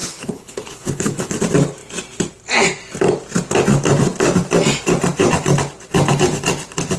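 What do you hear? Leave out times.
A knife slitting the packing tape along a cardboard shipping box. It is a fast run of scratchy, rasping strokes of blade on tape and cardboard, which stops and starts a few times.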